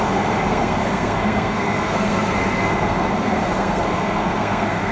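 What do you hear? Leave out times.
Combine harvester cutting a cereal crop, its engine and threshing machinery running as a loud, steady drone with a thin high whine over it.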